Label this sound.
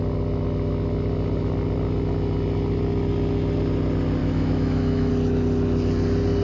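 boat motor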